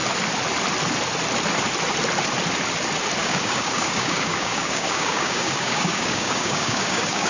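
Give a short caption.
Steady rush of flowing water, like a stream running past.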